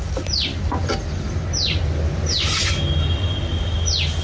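A bird calling: a short falling whistled note, four times about a second apart, with a couple of light knocks about a second in.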